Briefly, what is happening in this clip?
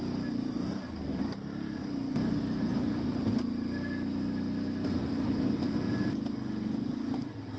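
Automatic ATV's engine running while riding a trail, close to the machine.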